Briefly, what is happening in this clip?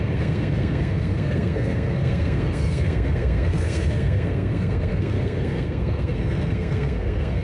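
Freight train cars rolling past on steel rail: a steady low rumble of wheels on track with some clicking and clatter.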